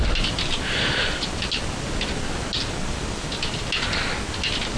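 Computer keyboard being typed on: soft, irregular key clicks.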